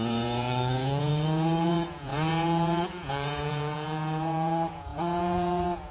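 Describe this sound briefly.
KTM 65 SX two-stroke motocross bike revving up through the gears, its pitch climbing in each gear and dropping at each shift.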